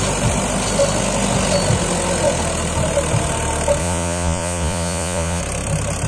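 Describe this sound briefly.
Mahindra 575 tractor's diesel engine running under load as it hauls a sand-laden trolley through deep, soft sand.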